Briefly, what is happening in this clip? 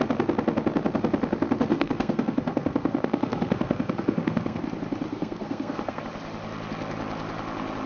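A Bell UH-1 Huey-type helicopter with a two-bladed main rotor flying low and close, its rotor beating in a rapid, even blade slap.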